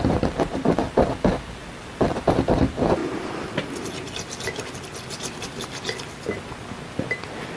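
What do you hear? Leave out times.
Oil-paint brush dabbing against a stretched canvas in quick, faint taps.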